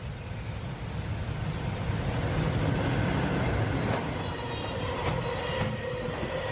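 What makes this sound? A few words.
freight train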